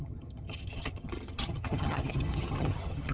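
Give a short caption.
Ford van's engine running in the cab as it pulls up, with clicks and a jangle of keys.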